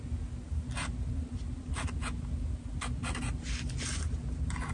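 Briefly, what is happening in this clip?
Sharpie permanent marker drawing on sketchbook paper: a series of short, faint, quick sketching strokes of the felt tip on paper.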